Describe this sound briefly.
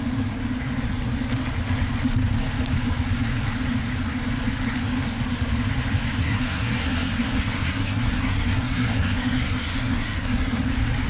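Ride-on backyard railroad train running along the track: a steady low motor hum over the rumble of wheels on rail, with a few louder bumps.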